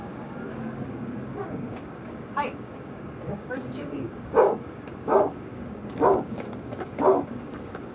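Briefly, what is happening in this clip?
A toddler's short high-pitched vocal sounds.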